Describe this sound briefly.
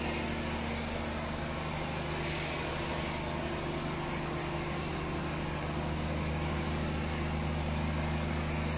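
Steady low drone of a river passenger launch's engines, several constant hum tones over an even rushing noise.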